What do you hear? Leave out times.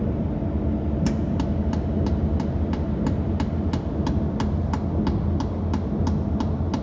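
Jewelry laser welder pulsing on stainless steel.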